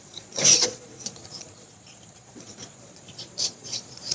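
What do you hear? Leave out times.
Young coconut leaf strips rustling and crackling as they are handled, rubbed against each other and drawn through a weave.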